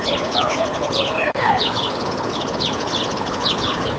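Birds chirping faintly: a steady run of short, quick falling chirps, with a few lower whistled glides about a second in.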